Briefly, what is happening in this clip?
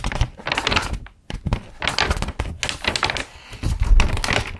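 Pages of a crinkly magazine turned quickly one after another, a fast, uneven run of paper rustles and crinkles with now and then a low thump.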